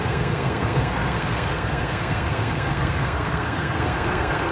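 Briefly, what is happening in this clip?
Christ GENIUS C160 rollover car wash running a wash cycle.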